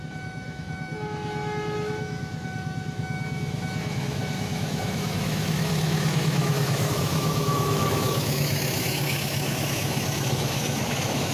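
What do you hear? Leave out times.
A long-distance passenger train's wheels rumbling past and fading out.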